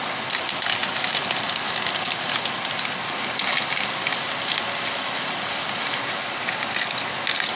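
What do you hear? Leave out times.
Scattered, irregular sharp crackling clicks, some in quick clusters, over a steady outdoor hiss.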